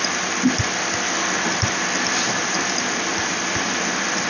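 Steady background hiss with three short, soft computer-mouse clicks, about a second apart early on and one near the end.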